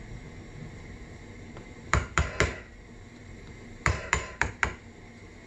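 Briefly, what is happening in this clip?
Sharp metallic tapping in quick runs of four to seven taps, repeated several times with pauses between, as a small brass part clamped in a steel bench vise is worked with a screwdriver held upright against it.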